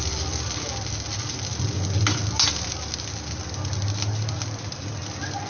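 A spoon scraping and stirring fried rice out of a hot pan onto a plate, with a faint sizzle, over a low background hum. There are two sharp clinks of the spoon on the dish about two and a half seconds in.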